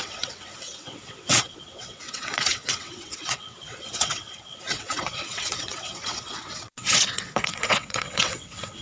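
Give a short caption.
Hands brushing through dry leaf litter and scraping and digging in forest soil to unearth termite mushroom buttons: irregular rustles, scrapes and small clicks.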